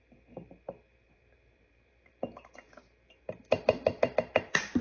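Plastic measuring cup knocking and clinking against the rim of a glass mason jar, tapped to shake out the last of the creamer. A few light taps give way, past the halfway point, to a quick, loud run of knocks, several a second.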